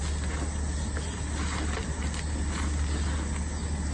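Steady low hum with a few faint knocks from a plastic tub being handled.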